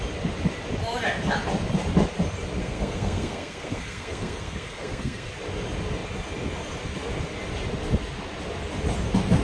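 Passenger train coach in motion, heard from its open doorway: continuous running noise of steel wheels on the rails, with irregular knocks and rattles from the track.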